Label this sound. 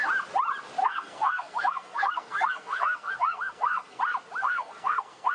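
bird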